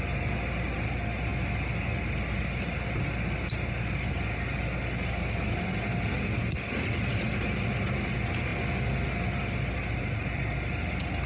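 Tunnel car wash machinery running steadily: a low hum with a faint whine. A small click comes about three seconds in and a loud sharp knock about halfway through.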